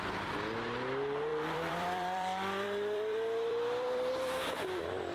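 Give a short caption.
Modified car engines accelerating hard.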